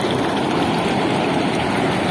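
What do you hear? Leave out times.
Shallow water running and washing over pebbly sand at the shoreline: a steady rushing.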